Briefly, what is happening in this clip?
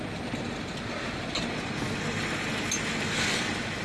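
Steady engine and road noise of a moving vehicle.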